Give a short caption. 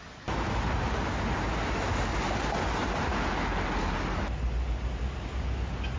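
Outdoor street noise: traffic and a heavy wind rumble on the microphone.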